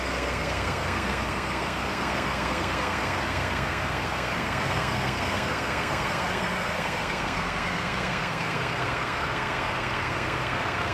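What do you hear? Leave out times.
Engines running steadily in a boat's engine room: an unbroken mechanical drone with a faint steady high whine above it.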